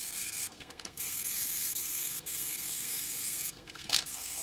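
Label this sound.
spray can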